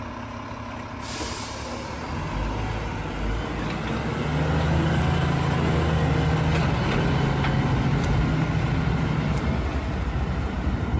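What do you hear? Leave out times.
Rear-loader garbage truck running its packer cycle.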